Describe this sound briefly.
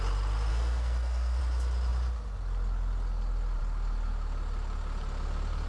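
A 1996 Ford F-800's 5.9-litre inline-six Cummins diesel running steadily.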